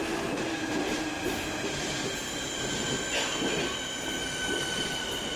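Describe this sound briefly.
Electric multiple-unit train wheels squealing as the train runs along curved platform track, several high steady squeal tones over a continuous rumble of wheels on rails.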